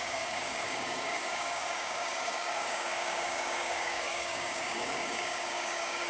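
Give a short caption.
Handheld hair dryer blowing steadily, a constant rush of air with a steady hum beneath it, as it pushes wet acrylic paint across a wooden board in a Dutch pour.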